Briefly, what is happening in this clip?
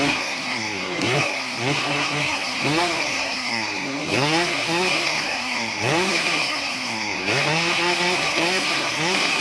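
Stihl MS 660 Magnum chainsaw's two-stroke engine running on a test.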